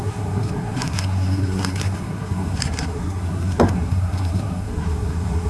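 Military transport plane flying overhead, its engines giving a steady low drone. A single sharp click about three and a half seconds in.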